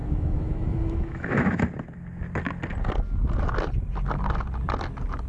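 Plastic lures and a plastic tackle box clicking and clattering as hands rummage through them, many quick clicks in the second half. Under it, a steady low rumble of wind on the microphone.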